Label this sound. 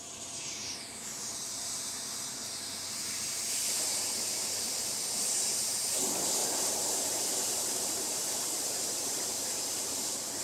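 air hose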